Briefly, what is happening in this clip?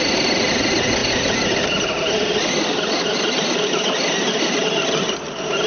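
Scale RC crawler's electric motor and gears whining as the truck strains against the rock, over a steady rushing noise.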